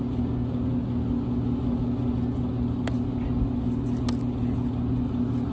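A steady low mechanical hum, like an idling engine or a running machine, holds throughout. A single sharp slap to the face sounds near the end.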